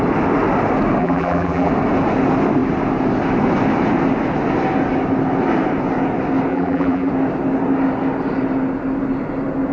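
Jet engines of a Boeing 777-300 airliner on final approach with landing gear down: a steady roar with a low steady hum, slowly fading toward the end.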